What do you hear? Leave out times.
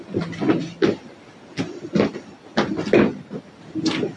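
Handling noises from a hunting bow being picked up and readied: scattered knocks, rustles and clicks.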